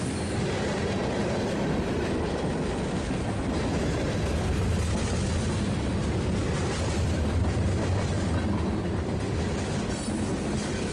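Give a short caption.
Freight cars of a mixed freight train (gondolas, covered hoppers, boxcars, tank cars) rolling past at close range. Their steel wheels make a steady, loud, continuous rumble on the rails throughout.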